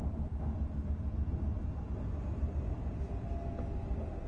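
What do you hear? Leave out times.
Hayabusa shinkansen heard from inside the passenger cabin: a steady low running rumble, with a faint whine falling slowly in pitch as the train slows toward its station stop.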